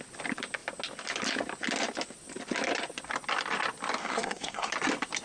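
A plastic pesticide pouch crinkling and crackling in the hands as it is handled and opened, in irregular bursts of rustling.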